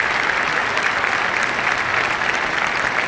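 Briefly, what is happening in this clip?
A large stadium crowd applauding steadily, the dense clatter of many hands clapping.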